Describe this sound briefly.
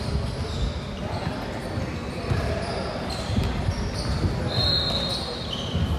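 Basketball game on a hardwood gym court: the ball bouncing, sneakers squeaking, and indistinct shouts from players and spectators echoing in the hall.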